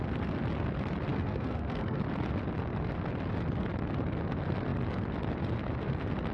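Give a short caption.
Steady wind rushing over the microphone, with a tour boat's engine running underneath and no distinct events; the noise is heaviest in the low end.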